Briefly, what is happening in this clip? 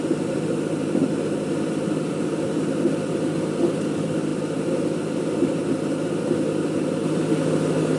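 Steady low machine hum from an appliance running in the room, with a few faint clicks as small plastic model parts are handled.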